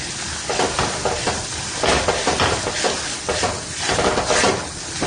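Semolina sizzling in hot ghee while a silicone spatula stirs and scrapes it around the pan in irregular strokes, the first stage of roasting rava. The strokes are loudest about one and a half seconds in and again near the end.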